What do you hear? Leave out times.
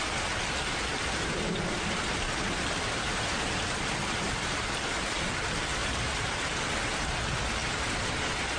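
Heavy rain falling steadily.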